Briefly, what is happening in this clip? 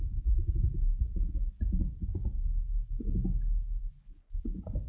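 Computer keyboard and mouse clicks as text is copied, pasted and clicked between windows, with low dull knocks picked up through the desk.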